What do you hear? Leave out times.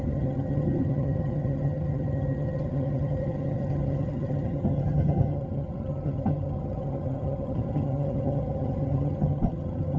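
A moving train heard from on board, running over multi-track main line and pointwork.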